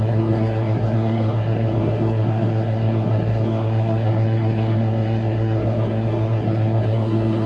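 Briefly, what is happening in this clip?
Caterpillar motor grader's diesel engine running at a steady pitch while the machine drives along, heard from inside the cab as an even, low drone.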